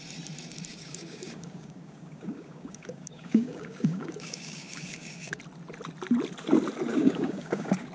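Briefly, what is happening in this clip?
A fly reel being wound in several short spells, mixed with water splashing and sloshing as a hooked trout fights at the surface.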